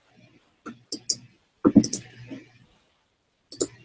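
Computer mouse clicking: a few short clicks in small clusters about a second in, near two seconds in and again near the end, with a low hum under them.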